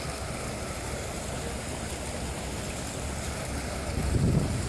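Steady splashing and rushing of several fountain jets falling back into a pool, with a short low-pitched swell near the end.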